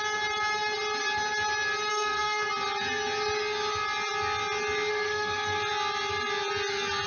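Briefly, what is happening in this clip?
Truck air horns sounding continuously as trucks pass, several held tones together.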